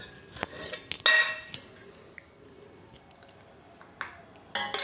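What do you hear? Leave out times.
A metal spoon clinking against a steel bowl while scooping out ghee.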